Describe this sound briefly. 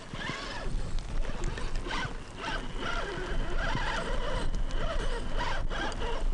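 Electric drivetrain of a Traxxas TRX-4 RC crawler, with a HobbyWing sensored brushless motor, whining through its gears. The pitch rises and falls with the throttle as the truck crawls. Scattered clicks and crackles come from the tyres and chassis working through dry grass.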